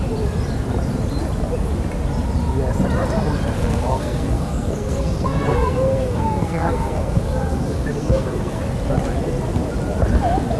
Palace Park, Am Schloßpark, Berlin, Germany - 2 days of Covid-19 lockdown: park in bright sun, biting cold
2 days after the Covid-19 restriction have banned meetings of more than 2 people, except families living together. Gone are the large groups of teenagers and 20 somethings socializing. Now it's single people huddled against the wind or mum/dad kicking a football with a young son (no daughters to be seen). But maybe this is partly because it's so cold. Birds are singing less than a few days ago. And during recording no planes flew overhead (the park is directly below the Tegel flight path and normally one passes every 3 or 4 minutes).